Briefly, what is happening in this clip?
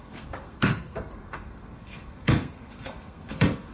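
A basketball bouncing on concrete paving slabs and hitting the rim and backboard of a portable hoop.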